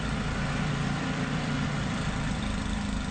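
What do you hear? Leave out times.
Tecumseh HM80 single-cylinder engine of a 1989 Toro 824 snowblower running steadily under load.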